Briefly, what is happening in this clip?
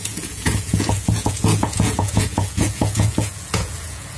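Plastic canister of dry cleaning powder squeezed and shaken over wet sponges in a stainless steel sink. Quick runs of taps and puffs come as the powder pours out and patters onto the sponges.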